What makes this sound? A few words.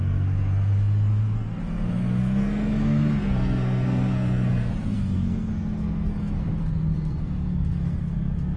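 diesel engine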